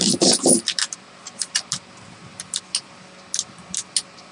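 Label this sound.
brayer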